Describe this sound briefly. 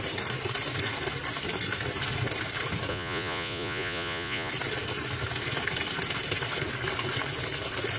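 Water pouring from the fill inlet into a top-load washing machine's drum, a steady gush splashing onto sudsy water.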